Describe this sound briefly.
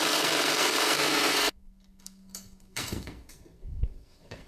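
Electric drill running steadily as it bores a pipe hole through a PVC wall panel.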